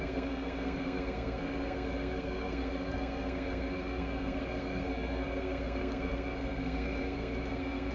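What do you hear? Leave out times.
Steady mechanical hum holding several fixed tones over a low rumble, like a motor or appliance running in a small room, with a few faint clicks scattered through it.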